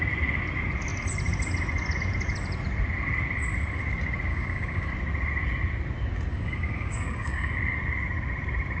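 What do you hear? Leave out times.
Spring woodland evening chorus.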